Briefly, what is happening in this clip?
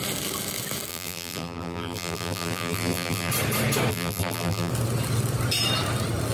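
Stick (arc) welding on the steel parts of a truck bumper: the arc gives a steady sizzling crackle.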